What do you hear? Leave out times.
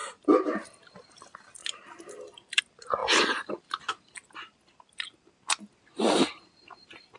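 Close-up eating sounds: chewing and mouth smacks as rice and meat curry are eaten by hand.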